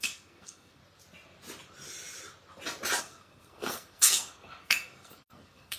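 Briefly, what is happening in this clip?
Close-up eating sounds from two people eating okra soup by hand: wet lip-smacking, slurping and chewing in quick, irregular bursts.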